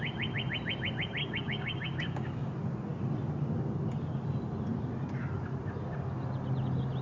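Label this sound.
bird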